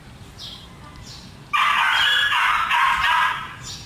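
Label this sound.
animal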